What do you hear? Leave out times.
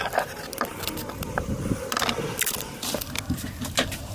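Masking tape being pulled and torn off the roll and pressed around an insulated cable.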